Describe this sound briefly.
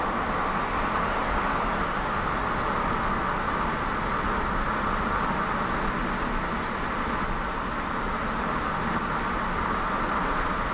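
Steady road noise of a car travelling at highway speed: tyre roar and engine hum with no breaks.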